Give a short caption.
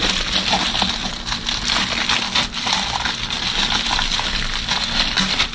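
Crinkly rustling as a neoprene game mat and its packaging are handled and spread out.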